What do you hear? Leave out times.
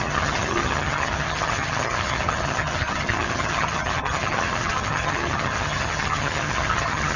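Water jet from a squirrel-statue pond fountain spouting into the pond, a steady rushing splash, with a low steady hum underneath.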